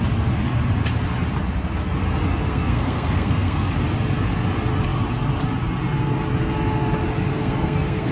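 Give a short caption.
New Jersey Transit train with an ALP-46A electric locomotive going by close overhead, giving a steady low hum and rumble.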